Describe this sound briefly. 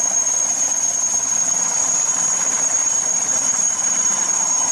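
IAR 330 Puma military helicopter lifting off and hovering.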